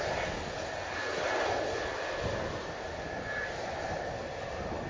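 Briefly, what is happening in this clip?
An F-4EJ Kai Phantom II's twin J79 turbojets run at low power as the fighter taxis past.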